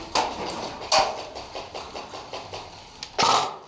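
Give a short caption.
Sharp cracks and knocks in a small corrugated-metal room.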